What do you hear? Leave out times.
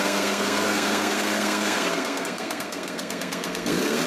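Echo PB-580T backpack leaf blower's two-stroke engine idling with a fast, even beat.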